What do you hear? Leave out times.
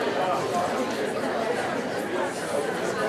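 Audience chatter: many people talking quietly at once, an even murmur of overlapping voices with no single voice standing out.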